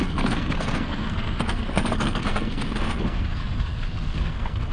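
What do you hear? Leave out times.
Ride noise from an e-mountain bike on a dirt trail: wind rumbling on the microphone, with tyres crunching over the ground and frequent knocks and rattles from the bike.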